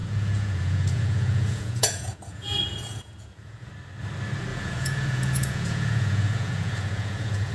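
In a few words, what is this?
fork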